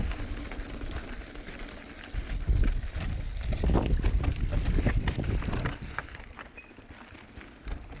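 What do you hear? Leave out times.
Evil The Following mountain bike ridden over rocky desert singletrack, heard from a camera on the bike: a steady rumble from the tyres and a clatter of chain and frame over rock, with wind on the microphone.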